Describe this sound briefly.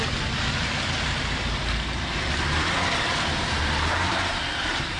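Off-road 4x4 engines running at low revs, with a steady low rumble, as they drive through shallow water on a muddy riverbed.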